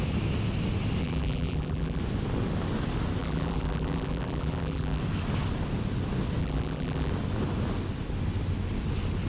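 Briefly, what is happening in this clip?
Wind buffeting the microphone on a moving motorcycle, with the Honda CBR1100XX Blackbird's inline-four engine humming steadily underneath at an even speed.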